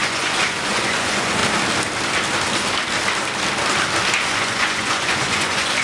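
Hail and heavy rain pelting a translucent overhead roof: a dense, steady clatter of countless small impacts.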